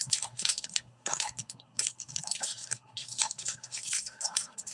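Small individually wrapped candy being unwrapped by hand, its wrapper crinkling in irregular quick crackles.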